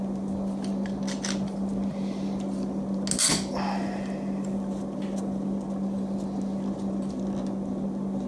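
Metal bar clamp being handled and tightened against a wooden chair seat: a few light clicks and one sharp clank about three seconds in. A steady low hum runs underneath.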